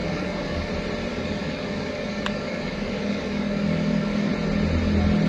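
Steady electrical hum over a background hiss, with a single short click about two seconds in; a lower hum swells in from about halfway and grows louder toward the end.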